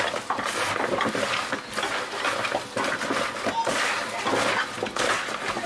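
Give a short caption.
Potato chunks being tossed and mixed by a plastic-gloved hand in a plastic bowl: a steady run of soft, irregular rustling and patting strokes.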